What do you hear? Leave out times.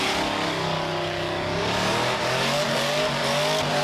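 A loud square-body Chevy pickup's engine held at high revs as its rear tyres spin in a burnout, the revs wavering up and down as it swings in circles, with a few brief dips where the throttle lifts.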